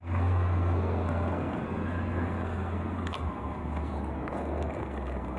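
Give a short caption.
Emergency vehicle siren wailing slowly up and down in pitch over street traffic noise, with a low steady hum underneath.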